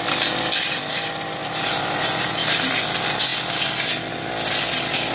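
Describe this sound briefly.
Backpack brush cutter running at high speed and cutting grass and undergrowth. The engine note wavers a little as the load changes, and frequent sharp clicks and snaps come from the cutting head striking stems.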